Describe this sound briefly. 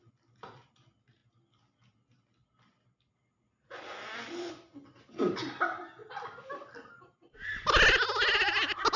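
A few short clicks.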